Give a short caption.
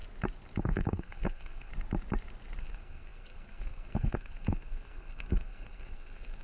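A Caloi 10 road bike rolling over a rough dirt shoulder, giving irregular sharp knocks and rattles as it jolts over bumps and loose stones, some single and some in quick clusters. Under them runs a steady low rumble of wind on the helmet-mounted microphone.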